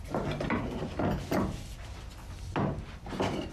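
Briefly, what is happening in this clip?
Irregular metallic clinks and knocks as a CVT pulley assembly, its belt and the holding tool are handled and set into the aluminium transmission case.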